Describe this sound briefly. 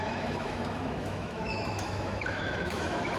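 Badminton rackets striking a shuttlecock during rallies, sharp irregular hits, with court shoes squeaking on the floor, over a steady babble of many voices echoing in a large sports hall.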